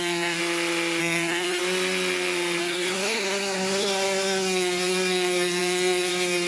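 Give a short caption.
Stihl two-stroke chainsaw in a chainsaw mill, held at steady high revs as it rips lengthwise through a Douglas fir burl.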